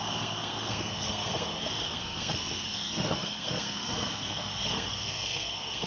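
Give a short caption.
Handheld butane blowtorch burning steadily, a continuous high-pitched hissing flame with faint scattered crackles, played over wet acrylic pour paint.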